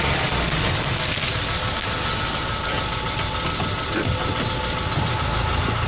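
A car engine running at low speed as the car rolls slowly along a dirt track and pulls up, a steady hum with a few light clicks.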